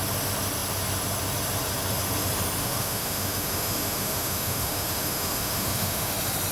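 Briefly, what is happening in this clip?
Engine fitted with a GEET fuel processor idling, a steady hissing run with a faint low hum that does not change.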